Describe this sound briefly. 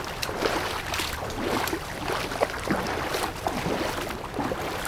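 Shallow river water lapping and splashing at a stony shore as someone wades, with irregular small splashes and crunches.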